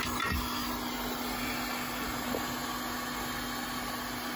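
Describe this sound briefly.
Quick 861DW hot air rework station blowing steadily at 120 airflow: an even rushing of air with a steady low hum.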